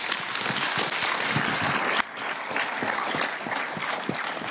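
A roomful of people applauding: many hands clapping together in a steady patter, dipping briefly about two seconds in.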